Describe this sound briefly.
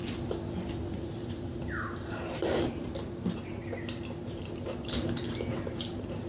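Close-up eating sounds of rice and curry eaten by hand: soft wet chewing, lip smacks and mouth clicks at irregular intervals.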